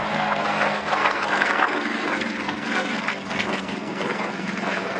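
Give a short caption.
Curtiss Hawk 75's radial piston engine and propeller drone steadily as the fighter passes low with its undercarriage down.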